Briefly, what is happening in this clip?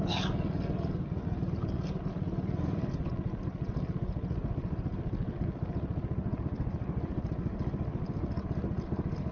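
Motorbike engine running steadily during a ride, with a rapid even pulse low down.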